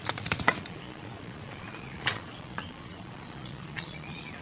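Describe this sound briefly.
Wooden poles knocking against each other as they are set against a lean-to frame, in a handful of sharp clacks. Birds call over it.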